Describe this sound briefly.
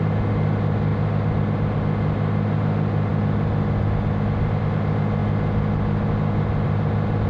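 Valtra tractor's diesel engine running steadily under way.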